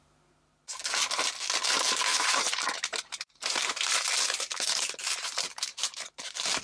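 Silver foil blind-box bag crinkling loudly as it is handled and torn open by hand, in two long stretches with a short break about three and a half seconds in, after a few light clicks.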